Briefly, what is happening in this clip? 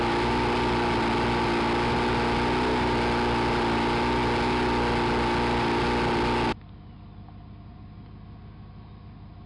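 Johnson 140 hp V4 two-stroke outboard running loud and steady on a garden-hose flush hookup, its propeller spinning in the air.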